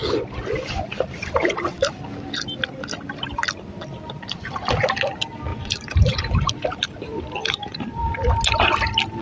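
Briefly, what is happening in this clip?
Close chewing of crispy breaded, deep-fried balut: wet, squishy mouth sounds with many short crackles from the crust, going on in irregular bouts.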